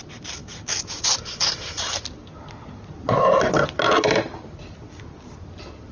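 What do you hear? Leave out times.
Scissors snipping through a small printed paper package.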